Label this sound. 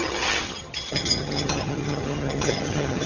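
metal rods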